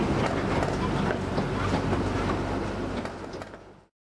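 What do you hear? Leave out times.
Narrow-gauge 600 mm train running, heard from an open carriage: steady rumble of the wheels with repeated sharp clicks and clatter over the track.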